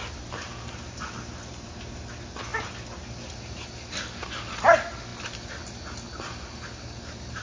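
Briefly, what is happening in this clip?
An Australian Shepherd gives a few short whines or yips.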